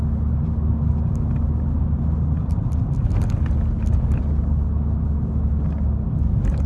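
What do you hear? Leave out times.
In-cabin driving noise of a Chevrolet Corsa.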